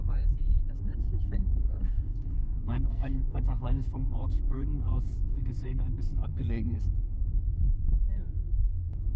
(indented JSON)
{
  "title": "Weetfeld, Hamm, Germany - Visible and invisible borders...",
  "date": "2014-11-28 17:42:00",
  "description": "Driving a dirt road along the motorway, which so Rudi and Stefan cuts the shallow valley of Weetfeld two parts; two different communal areas and developments. The residents on the Bönen side of the motorway have not been very active against industrial developments on their side…\nWir fahren entlang der Autobahn auf einer unbefässtigten Strasse…\n“Citizen Association Against the Destruction of the Weetfeld Environment”\n(Bürgergemeinschaft gegen die Zerstörung der Weetfelder Landschaft)",
  "latitude": "51.62",
  "longitude": "7.80",
  "altitude": "69",
  "timezone": "Europe/Berlin"
}